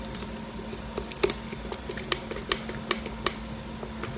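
Light, sharp plastic clicks and ticks from a plastic shampoo bottle being gripped and handled, irregular and several a second, starting about a second in, over a faint steady hum.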